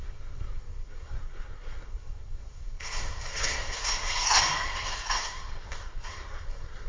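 A steady low rumbling drone, with a harsh scraping hiss coming in about two and a half seconds in and lasting some four seconds.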